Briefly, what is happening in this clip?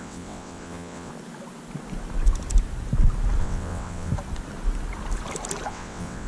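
River water sloshing as an angler wades.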